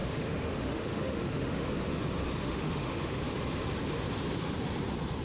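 Fast-flowing floodwater rushing through a flooded street: a steady, loud rushing noise that fades out near the end.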